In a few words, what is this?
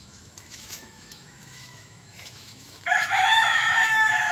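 rooster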